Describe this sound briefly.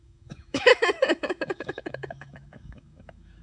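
Toddler's voice.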